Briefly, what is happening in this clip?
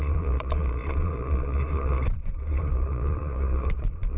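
Wind buffeting the microphone of a bicycle-mounted camera with tyre and road rumble as the bike rides along, loud and steady.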